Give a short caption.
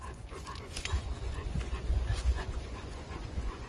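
An animal panting faintly, most likely the dogs.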